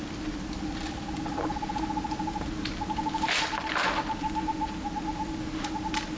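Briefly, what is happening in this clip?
Tropical forest ambience.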